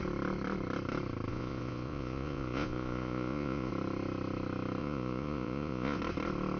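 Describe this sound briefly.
Dirt bike engine running under throttle along a rough trail, with several sharp knocks and clatters as the bike hits bumps.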